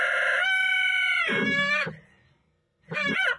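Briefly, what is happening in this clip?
Buzzy held tone from an audio app's scrub playback looping a tiny slice of a recording while the playhead is held in place.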